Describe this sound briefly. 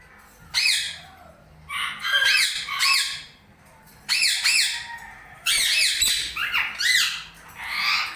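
Indian ringneck parakeets squawking in a rapid run of short, shrill calls that rise and fall in pitch.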